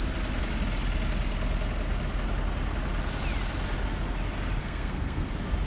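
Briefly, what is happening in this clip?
Road traffic on a busy city street: a steady low rumble of engines and tyres.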